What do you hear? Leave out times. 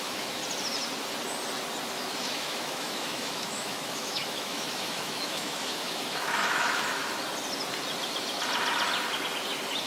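Forest ambience.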